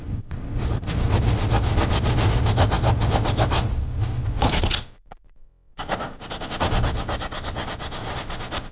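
A small brass part held in a clamp is being sanded by hand with an abrasive block, in quick back-and-forth rasping strokes about five a second. There are two runs of strokes with a short break just past halfway, and two sharp knocks just before the break.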